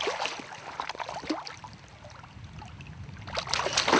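A hooked Atlantic salmon thrashing and splashing in shallow water as it is drawn to the bank, in irregular bursts of splashing that ease off in the middle and pick up again, louder, near the end.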